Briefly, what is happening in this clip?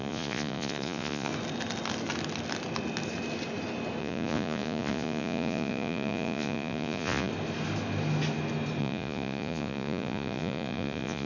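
Steady machine hum and hiss of a working kitchen, with a constant low tone, broken by a few sharp clicks or knocks.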